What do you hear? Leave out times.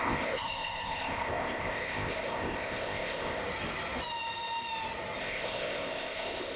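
Freight train of open wagons rolling past close by: a steady, loud rumble and clatter of wheels on rails.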